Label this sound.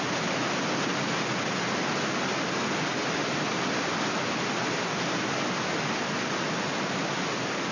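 rapids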